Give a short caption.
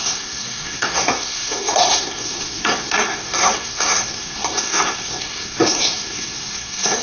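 Baby potatoes sizzling in oil in a metal pan while a metal spatula stirs them, scraping and knocking against the pan over and over at an uneven pace.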